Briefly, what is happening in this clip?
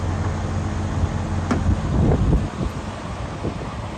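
Diesel semi-truck engine idling with a steady low hum. A few sharp knocks and clanks stand out along the way.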